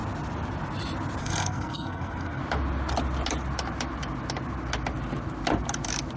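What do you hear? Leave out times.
Light metallic clicks and taps, irregular and scattered, as a screwdriver works the mounting screws of a throttle position sensor on the throttle body to fix its setting.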